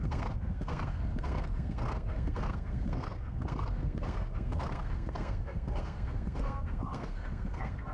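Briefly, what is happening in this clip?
Thoroughbred galloping on turf: hoofbeats in a steady, even stride rhythm, heard from the saddle over a heavy rumble of wind on the helmet-mounted microphone.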